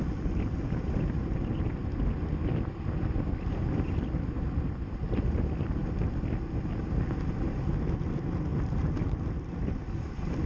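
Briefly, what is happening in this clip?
Steady wind rush over the microphone of a camera carried on a road bike riding at race speed, heaviest in the low end.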